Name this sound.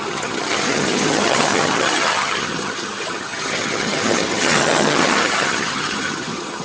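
ocean waves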